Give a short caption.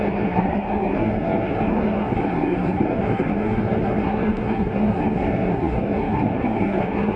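CRH2 high-speed electric multiple unit running at speed, heard from inside a passenger car: a steady, unbroken running noise with a constant hum through it.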